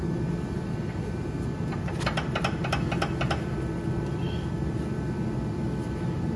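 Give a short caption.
A steady low machine drone.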